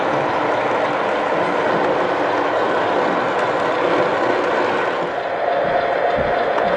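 MTH Premier O-scale two-rail model of a Union Pacific SD45 diesel locomotive running along the track toward the listener, a steady mechanical running noise. A steady whine comes in about five seconds in as it draws close.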